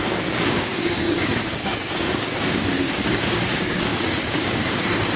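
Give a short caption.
Handheld electric power tool cutting along the edge of a warped wooden slat to trim off its bulge, running with a steady high whine.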